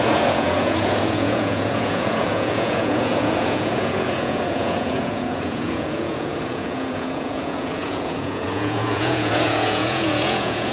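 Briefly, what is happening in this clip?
IMCA Modified dirt-track race cars' V8 engines running around the oval, their pitch wavering as they work the throttle.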